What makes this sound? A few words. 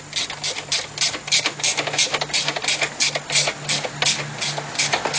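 socket ratchet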